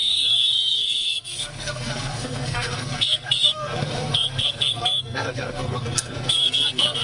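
Shrill vehicle horn toots over the chatter of a crowd: one long blast near the start, then several quick runs of short toots.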